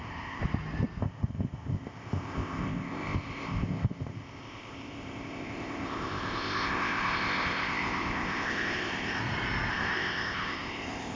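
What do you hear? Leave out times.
Twin rear-mounted turbofan engines of a Delta Connection Bombardier CRJ regional jet at taxi power.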